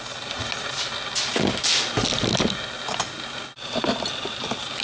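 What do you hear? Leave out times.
Handling noise at a workbench: scattered small clicks and knocks.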